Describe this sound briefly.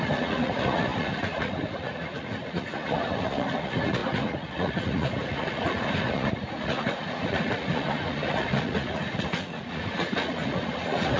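Two trains passing at speed, heard from the open doorway of a moving passenger train as a goods train of covered open wagons runs by on the next track: a steady loud rumble of steel wheels on rail with a rapid clickety-clack over the rail joints.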